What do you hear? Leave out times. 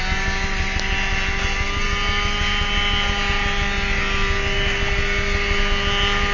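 Fox .45 two-stroke glow engine of an RC model airplane running steadily in flight.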